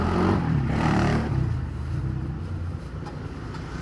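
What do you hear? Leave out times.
Street traffic: a steady low engine rumble.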